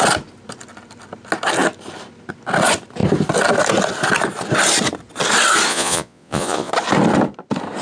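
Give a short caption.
Cardboard shipping case being opened by hand: a series of irregular scraping and rubbing sounds as the flaps are pulled back and the boxes inside shift against the cardboard.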